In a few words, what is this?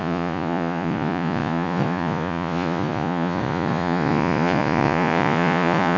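traffic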